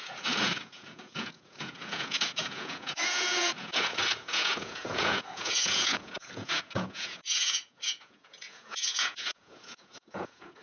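Irregular rubbing, scraping and clicking of white aluminium multilayer composite water pipe being handled and fitted along the wall. There is a short squeak about three seconds in, and the loudest scrape comes a little past the middle.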